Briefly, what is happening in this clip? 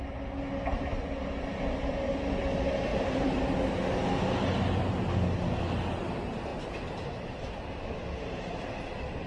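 Loram rail grinder train passing close by, its diesel engines running under the rumble of steel wheels on the rails.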